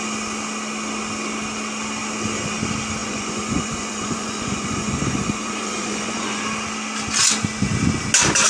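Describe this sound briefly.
Small electric blower on a homemade wood gasifier running with a steady hum while gas burns at the flare nozzle.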